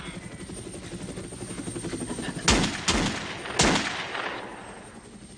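Gunshots: one sharp crack right at the start, then three more in the middle, the first two close together and the third a little apart, each trailing off in echo. Under them runs a steady, low, rhythmic chopping.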